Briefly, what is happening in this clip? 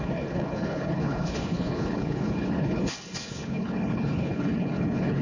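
A freight train rolling past with a steady rumble of wheels and cars, along with the diesel engine of a Kansas City Southern GE locomotive working as a distributed-power unit.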